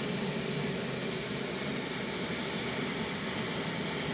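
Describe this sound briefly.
Turbomeca gas-turbine engine running on a test stand with a high turbine whine.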